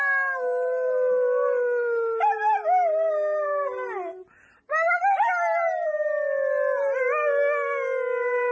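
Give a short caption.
German shepherd puppy howling: two long howls that slide down in pitch.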